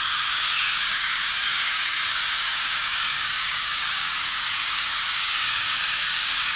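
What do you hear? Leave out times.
Steel wire brush wheel spun by a handheld drill, scrubbing a light layer of rust off a steel bar.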